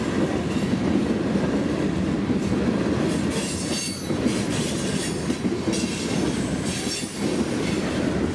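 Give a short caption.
Covered hopper cars of a BNSF grain train rolling past, the wheels clacking over rail joints with high-pitched wheel squeal at times.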